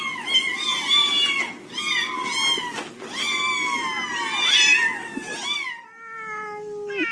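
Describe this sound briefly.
Cats meowing in three abrupt changes of recording. First come rapid, overlapping meows.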